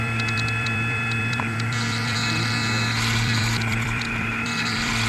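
An RC air boat's electric motor and propeller running steadily, a low hum with higher whines above it and light ticking.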